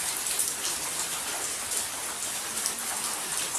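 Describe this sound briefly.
A steady rain recording: an even hiss, strongest in the high end, scattered with many small ticks of drops.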